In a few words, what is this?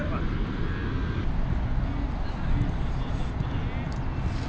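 football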